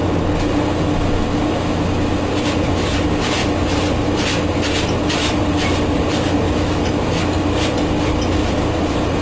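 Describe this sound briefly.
Stiff bristle brush dabbing and scrubbing oil paint onto a stretched canvas.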